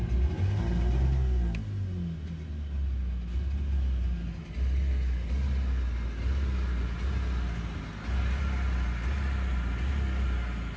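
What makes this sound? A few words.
outboard motor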